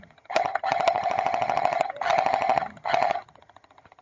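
Airsoft M249 support weapon firing three full-auto bursts, a long one of about a second and a half and two shorter ones. Each burst is a rapid, even rattle over a steady whine.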